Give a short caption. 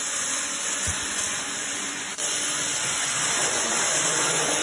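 N-gauge model trains running on the layout's track: a steady whirring hiss of motors and wheels.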